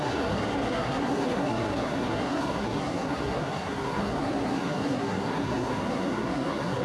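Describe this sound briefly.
A steady mechanical hum and rumble with a few faint steady tones, like a machine running continuously.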